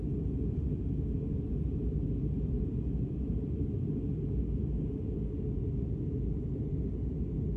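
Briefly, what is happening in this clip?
Steady low rumble of an airliner in flight, heard from inside the passenger cabin: engine and airflow noise.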